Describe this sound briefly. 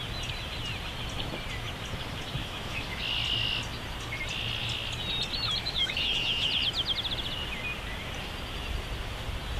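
Several songbirds singing short, repeated trills and phrases over a steady low rumble.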